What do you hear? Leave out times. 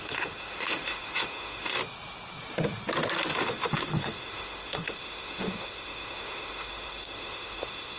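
Short clicks and knocks of rifle cartridges being taken from their box and loaded into a rifle, in irregular clusters. Insects chirp in a steady high drone behind them.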